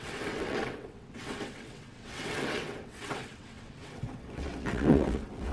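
A stack of soapy kitchen sponges squeezed by hand, squelching foam and water out in slow squeezes a couple of seconds apart. Near the end the hands plunge into the soapy water with two louder sloshes.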